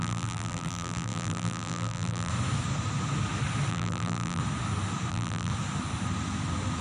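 Steady low rumble of distant city noise, with a faint steady higher tone above it.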